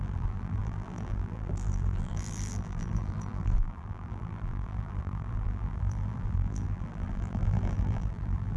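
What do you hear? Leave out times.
A small spinning reel being wound through a lure retrieve, with short scraping and clicking handling noises over a steady low rumble.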